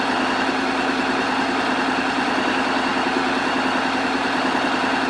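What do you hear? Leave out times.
Honda X-ADV's 745 cc parallel-twin engine idling steadily.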